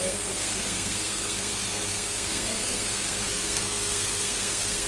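Whole lobsters and skewers sizzling on a stovetop grill pan: a steady hiss.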